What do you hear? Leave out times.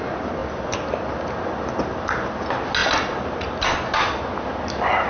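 Metal spoon and chopsticks clinking against a small metal soup bowl.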